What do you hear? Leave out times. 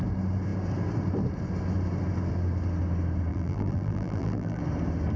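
Car driving at highway speed, heard from inside the cabin: a steady low engine drone mixed with tyre and road noise.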